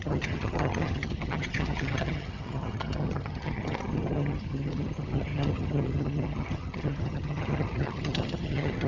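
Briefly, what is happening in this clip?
Mountain bike descending a rough dirt trail at speed: tyres rumbling over dirt and stones, with frequent knocks and rattles from the bike over bumps. Wind buffets the microphone.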